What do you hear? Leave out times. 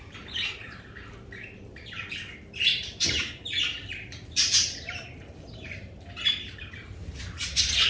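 A flock of budgerigars chirping and chattering in many short, irregular calls.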